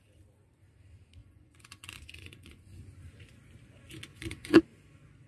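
Knife cutting along a whole tuna's backbone on a wooden table: scattered light clicks and scrapes, a short crackly rustle about one and a half seconds in, and one sharp knock near the end, over a low steady hum.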